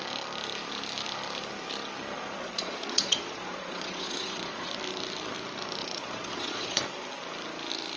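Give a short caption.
Two metal-wheeled Beyblade spinning tops, Lightning L-Drago and Meteo L-Drago, whirring steadily on a plastic stadium floor, with sharp clacks of contact now and then.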